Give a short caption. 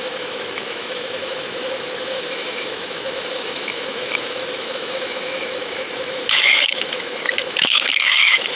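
Underwater camera recording a steady hiss with a faint hum and a few light clicks.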